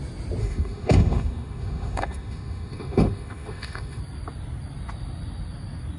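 Chevy Tahoe door being unlatched and opened: a loud clunk about half a second in, a softer thud two seconds later and a few small clicks, over a steady low rumble.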